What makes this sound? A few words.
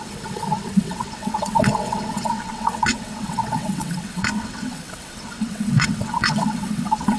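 stingray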